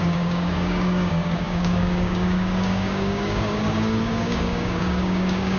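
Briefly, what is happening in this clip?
Race car engine under hard acceleration.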